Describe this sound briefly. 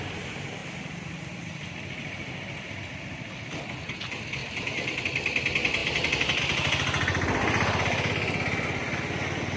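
Street traffic.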